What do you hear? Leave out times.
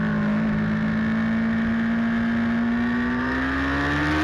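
A 2009 Kawasaki ZX-6R's inline-four engine heard from on board at racing speed.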